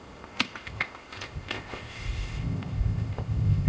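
Hands lifting and re-laying a self-adhesive vinyl sail number on sail cloth: a couple of sharp clicks and small crinkles of the cloth, with a soft peeling rustle around the middle, over a low rumble.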